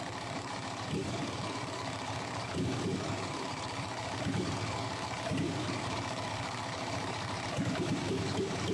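A petrol inline engine converted to diesel injection, turned over steadily by its starter motor while starting spray is fed into the intake. There are a few louder thumps along the way, but it does not catch and run.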